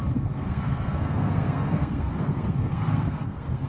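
Jet aircraft engines running at an airfield, a steady rumble with a rushing mid-range that swells about three seconds in, mixed with wind buffeting the microphone.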